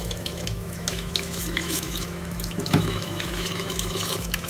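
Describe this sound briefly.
Tap water running into a washbasin and splashing over a plastic washing machine inlet hose filter as it is scrubbed with a toothbrush.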